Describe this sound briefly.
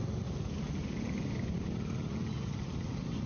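Motor scooter engine running while riding, its pitch rising and falling with the throttle over a steady rush of noise.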